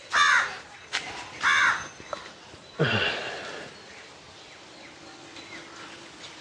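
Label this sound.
crow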